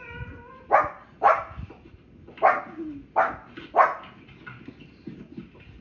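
Pug barking: five short, sharp barks between about one and four seconds in, then quieter.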